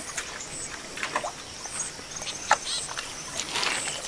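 Outdoor rural ambience with scattered bird calls: short high chirps and a few quick downward-sliding whistles, over a faint steady hiss.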